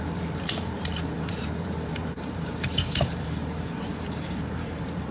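Small garden snips cutting a craft piece: a few sharp snips, the loudest about half a second in and two more close together around two and a half seconds in, over a low steady hum.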